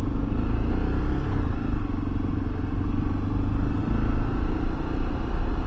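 Honda XRE300's single-cylinder four-stroke engine running steadily at low road speed, heard from the rider's seat.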